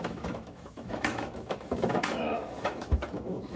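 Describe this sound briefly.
Rummaging through cables and small objects.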